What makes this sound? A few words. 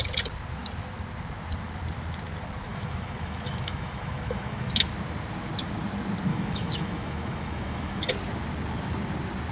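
ambient noise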